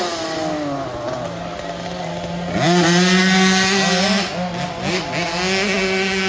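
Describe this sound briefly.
50cc kids' two-stroke dirt bike engine revving high.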